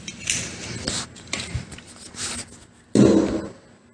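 Hands handling a lamp holder and twisting thin electrical wires together: scattered light clicks and rustling, with one louder rustle a little over two and a half seconds in.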